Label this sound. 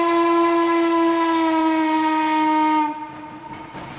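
steam locomotive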